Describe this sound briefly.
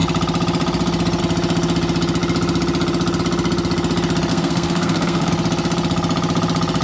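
Fishing boat engine running.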